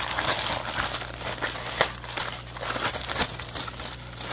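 Clear plastic wrapping crinkling and crackling as it is handled and pulled off a packaged kitchen tool, with a steady stream of small crackles.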